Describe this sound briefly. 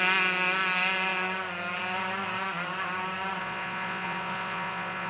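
Racing quad bike engines held at steady high revs, a single buzzing note that slowly fades as the quads pull away.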